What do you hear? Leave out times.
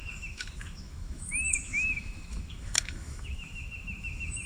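Songbirds calling: short rising-and-falling whistled notes repeated in pairs, two quick trills of evenly spaced notes, and a few high chips. A few sharp clicks sound over a steady low rumble.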